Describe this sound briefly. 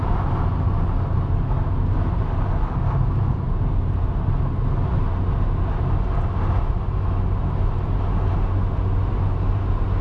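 Steady road noise heard inside a moving car: a low, even rumble of engine and tyres, with a faint higher hum that comes and goes.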